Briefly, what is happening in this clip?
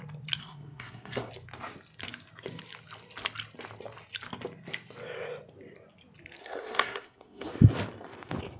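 Eating by hand from a steel plate: close chewing.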